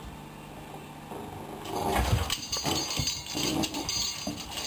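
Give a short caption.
An American bulldog puppy tugging and jumping at a rag toy on a spring pole.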